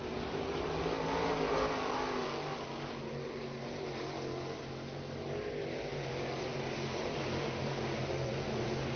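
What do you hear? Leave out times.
Crate late model dirt-track race cars running in a pack, their V8 engines revving with several pitches rising and falling over one another.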